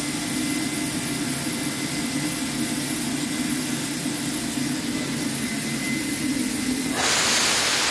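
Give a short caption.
Rolls-Royce/Snecma Olympus 593 turbojet being started.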